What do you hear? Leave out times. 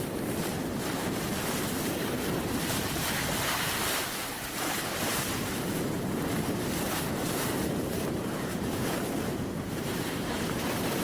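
Wind buffeting the microphone over the steady rush of sea water along the bow of a sailing yacht under way.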